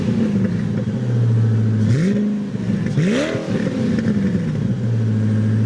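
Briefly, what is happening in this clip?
2009 Koenigsegg CCXR's twin-supercharged V8 revved at the exhaust.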